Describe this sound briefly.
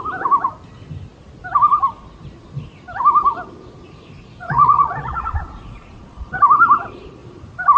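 Common loon calling across open water.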